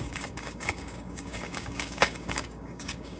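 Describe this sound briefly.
A deck of tarot cards being shuffled by hand: soft, irregular card clicks and slides.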